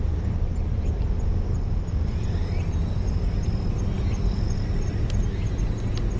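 Steady low outdoor rumble, with a faint, regular high ticking about three times a second above it.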